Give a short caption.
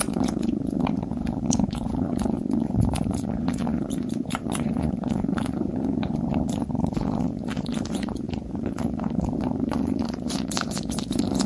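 Kittens purring steadily, close up, with a scatter of small clicks over the purr.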